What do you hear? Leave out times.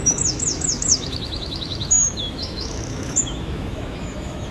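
Several small songbirds singing.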